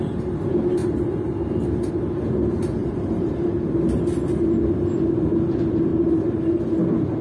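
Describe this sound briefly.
A passenger train running at speed, heard from inside the carriage: a steady low rumble of wheels on rail with a steady hum.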